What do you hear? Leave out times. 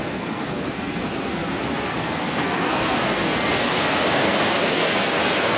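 Sea surf surging and washing against eroded limestone rocks, a steady rush that grows gradually louder.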